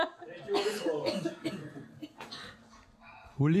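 Women's voices laughing and talking, loosely and unscripted, for the first couple of seconds. A woman begins speaking clearly near the end.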